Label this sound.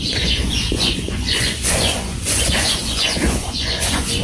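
horse brush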